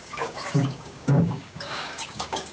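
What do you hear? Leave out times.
Water sloshing and splashing in a partly filled bathtub as a person sits down and lies back in it, in a string of irregular splashes.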